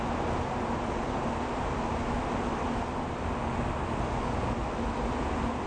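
Zayer KF3000 CNC bed mill running with a steady, loud mechanical whir and hum, with a faint steady tone underneath, as its table traverses along the bed.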